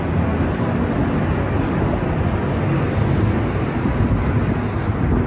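Steady outdoor city ambience, mostly an even low rumble with no distinct events.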